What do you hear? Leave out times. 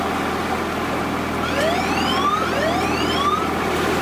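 Storm wind noise aboard a sailing yacht at anchor.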